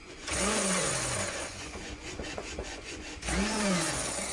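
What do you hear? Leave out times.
Electric stick blender whirring in a bowl of soapmaking oils and powdered clays, its motor pitch rising and falling with each short pulse.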